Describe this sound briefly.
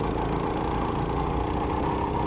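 Go-kart's small petrol engine heard from on board, revving up and dropping back again and again as the kart accelerates out of corners and lifts for the next one.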